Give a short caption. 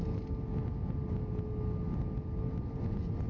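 Airbus A320 cabin noise on approach, heard from a window seat over the wing: a steady jet-engine drone over rushing airflow.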